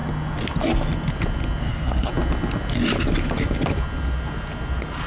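Heavy-duty crimpers squeezing an Anderson plug terminal onto heavy cable: a few sharp clicks and creaks of the tool's jaws biting into the terminal, the loudest about two and a half seconds in.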